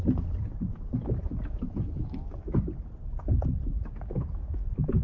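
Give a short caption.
Small waves slapping irregularly against the hull of a bass boat, over a steady low rumble.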